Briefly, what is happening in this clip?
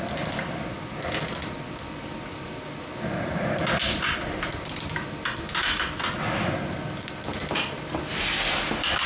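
Typing on a computer keyboard in quick runs of keystrokes.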